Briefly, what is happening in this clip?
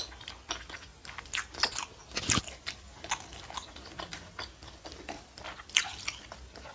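Close-miked mouth sounds of a person eating spicy noodle soup: wet chewing and smacking in many short clicks.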